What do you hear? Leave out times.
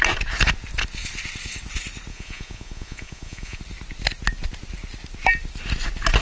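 Footsteps on a dirt trail: a quick, uneven run of scuffs and knocks over a low rumble, mixed with handling noise on the action camera.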